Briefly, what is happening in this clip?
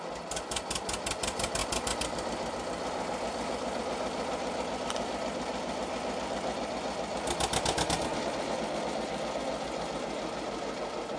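Deutz diesel engine of a 1944 Zettelmeyer road roller, just started from cold, running at a steady knocking idle.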